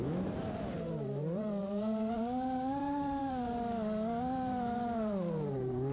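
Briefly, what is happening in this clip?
Small quadcopter drone's electric motors and propellers whining.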